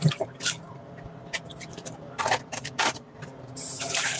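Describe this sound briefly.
Dishes being rinsed under a running kitchen tap over a stainless steel sink: water splashing and dripping in irregular spurts, with sharp knocks of glasses and dishes being handled.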